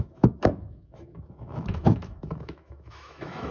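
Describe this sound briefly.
Several sharp knocks and thumps at uneven intervals.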